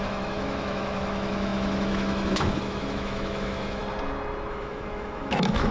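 Motor vehicle engine and road noise running steadily, with two brief whooshes of vehicles passing, about two seconds in and near the end.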